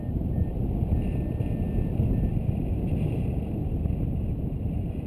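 Wind rushing over the microphone of a paraglider in flight, a steady heavy buffeting. Through the first half come faint, evenly repeated high beeps of a flight variometer.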